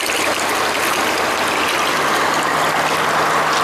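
Steady wash of seawater against shoreline rocks, with a few faint clicks.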